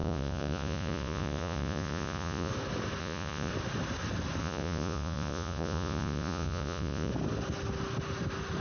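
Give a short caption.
Wind rushing over the microphone mixed with the steady engine and road noise of a motorbike being ridden, heard from the rider's seat.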